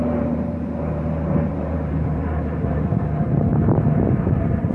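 Engines of a plane that has just taken off, a steady drone that fades as it climbs away. Wind buffets the microphone in gusts about three and a half to four and a half seconds in.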